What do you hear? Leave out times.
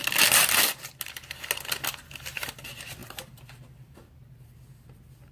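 Plastic blind-bag packet being torn open and crumpled.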